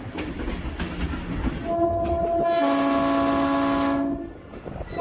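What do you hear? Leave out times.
Diesel locomotive running with wheels clicking over rail joints.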